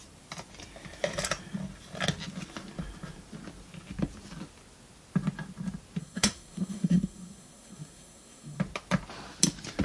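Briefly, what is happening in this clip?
Handling noise from reassembling the plastic case of a Texas Instruments Datamath II calculator: scattered clicks, taps and knocks of plastic parts and small tools being picked up and set down, at irregular intervals.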